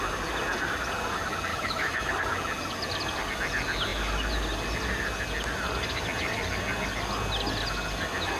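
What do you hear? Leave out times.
Outdoor ambience of many small birds chirping and frogs calling by the water.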